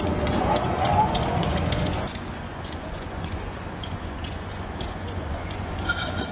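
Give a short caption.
Electric trams running past on street rails: a steady rumble of wheels on track with the rattle of the cars.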